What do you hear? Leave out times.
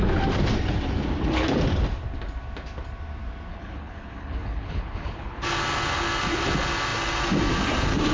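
Budapest ICS tram heard from inside the passenger car: clicks and knocks of the wheels over the track, a quieter spell.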